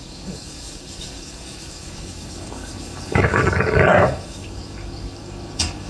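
English bulldogs, an adult and a puppy, at a chew treat: mostly quiet, then a little past halfway a short, loud vocal outburst from one of the dogs, followed by a few faint clicks near the end.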